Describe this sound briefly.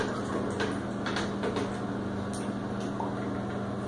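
Bathwater splashed by hand and scooped with a plastic bowl, with several sharp knocks of the bowl and toys against the tub.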